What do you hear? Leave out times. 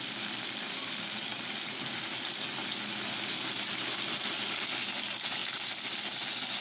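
Food frying in hot oil: a steady sizzle that grows gradually louder, with a few sharp clicks.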